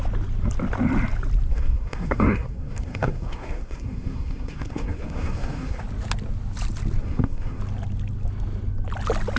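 Water lapping and splashing against a fishing kayak's hull, with scattered short knocks and clicks over a steady low rumble.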